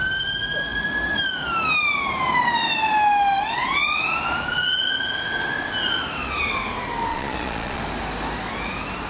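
British Transport Police Vauxhall Astra response car's siren on a slow wail, its pitch rising and falling in long sweeps, peaking about a second in and again about six seconds in, and growing fainter near the end. Steady traffic rumble underneath.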